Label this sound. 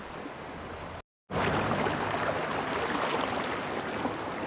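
river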